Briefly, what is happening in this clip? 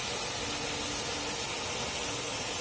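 Muddy rainwater gushing steadily through a steel-rod grate into a road culvert, with rain falling on the water.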